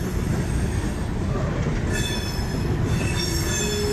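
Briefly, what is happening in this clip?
A CSX train's cars rolling past close by: a steady, loud rumble of wheels on rail.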